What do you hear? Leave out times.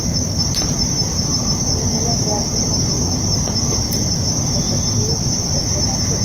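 Crickets chirping steadily in a continuous high trill, faint.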